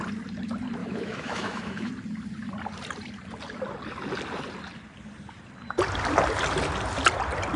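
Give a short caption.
Canoe paddling: faint, distant paddle strokes and splashes over a low steady hum of highway traffic.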